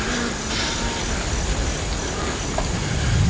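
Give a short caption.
Outdoor field ambience.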